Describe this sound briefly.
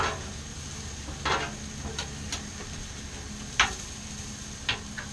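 Metal spatulas scraping and clicking on a Blackstone flat-top griddle, over a steady sizzle of food frying on the hot plate.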